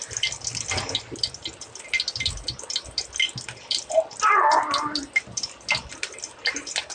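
Tea water at a rolling boil in a steel pot: rapid, irregular bubbling and popping.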